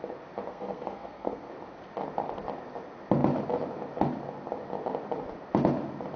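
Aerial fireworks going off: strings of crackling pops in the first few seconds, then four sharper bangs in the second half, each dying away quickly.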